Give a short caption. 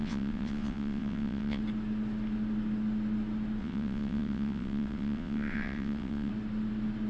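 A steady machine hum with a strong low tone, continuous throughout, with a few faint light ticks and taps scattered through it.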